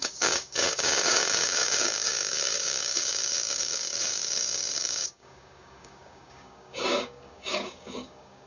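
MIG welding gun running solid (hard) wire, laying a quarter-inch tack weld on a steel pipe joint. The arc strikes with a couple of short spits, runs with a steady hiss for about four seconds, then cuts off sharply. A few short sounds follow about two seconds later.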